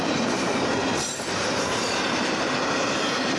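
Union Pacific double-stack container train rolling past at close range: a loud, steady rumble and clatter of the well cars' wheels on the rails, dipping briefly about a second in.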